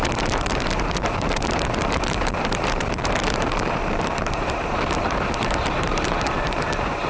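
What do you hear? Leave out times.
Honda NT700 motorcycle at highway speed: steady, loud wind rushing and buffeting over the on-bike camera's microphone, with engine and road noise beneath it.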